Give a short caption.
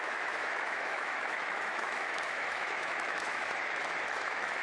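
Audience applauding, a dense and steady clapping that holds at the same loudness throughout.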